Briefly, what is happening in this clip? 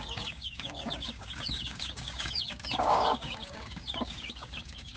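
A brood of young chicks peeping constantly in high, rapid chirps.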